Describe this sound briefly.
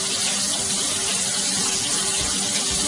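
Water running steadily from a kitchen tap into the sink.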